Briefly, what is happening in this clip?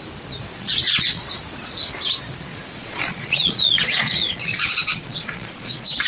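Birds chirping in short high calls.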